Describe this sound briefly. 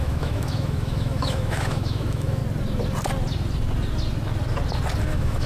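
A small raw shark being gutted by hand and knife on a wooden board.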